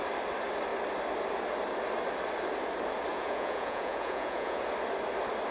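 Steady faint hiss with no other sound: background noise on the documentary soundtrack.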